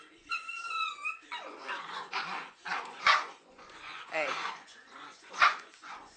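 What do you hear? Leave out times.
Afghan hound puppies yipping and barking as they play-fight.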